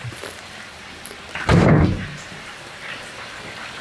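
A refrigerator door shut with a single thud about one and a half seconds in.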